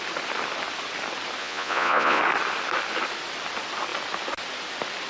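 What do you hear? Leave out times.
Steady hiss with light rustling and scattered crackles.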